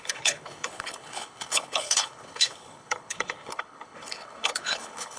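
Irregular metallic clicks and clinks of two 10 mm wrenches against each other and against the linkage nut as the nut is unwound to separate the linkage between the outboard's leg and its lower unit.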